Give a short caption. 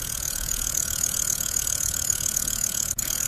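Fidget spinner's bearing whirring steadily, a short recording looped.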